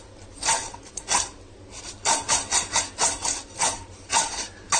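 Freshly fried French fries being tossed in a stainless steel bowl to coat them with chilli powder and salt: repeated scraping swishes, roughly two a second, with a short pause a little before the middle.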